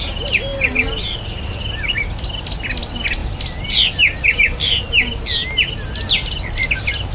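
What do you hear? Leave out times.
Bush ambience: a steady high-pitched insect buzz with many small birds chirping.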